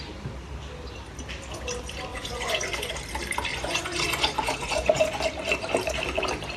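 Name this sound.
water drip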